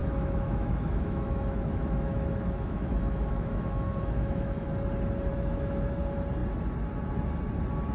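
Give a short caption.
Steady drone of a semi-truck's diesel engine and tyres at highway speed, heard from inside the cab: a low, even rumble with a faint steady hum rising out of it now and then.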